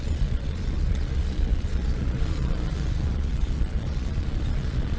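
Steady low rumble of wind buffeting a GoPro's microphone on a moving bicycle, with road traffic underneath.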